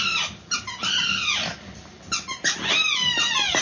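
A squeaky dog-toy ball squeaking repeatedly as it is squeezed, several short squeaks and then a longer one that falls in pitch.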